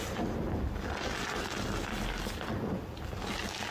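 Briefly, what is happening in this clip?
Crumbled gym chalk squeezed and crushed between bare hands, a soft crunching and rustling of powder with small crackles.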